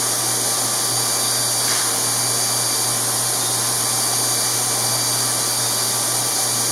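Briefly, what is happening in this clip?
Surgical equipment motor running with a steady whirring hiss over a low hum, unchanging throughout.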